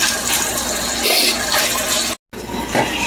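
Shrimp heating in a pan of butter and garlic, a steady sizzling hiss, with a louder scraping swell partway through as they are stirred and a sharp utensil tap on the pan shortly before the end.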